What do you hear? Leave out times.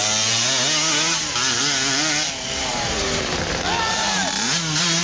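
Motocross motorcycle engines racing on a dirt track, several at once, revving up and down as the riders work through the gears.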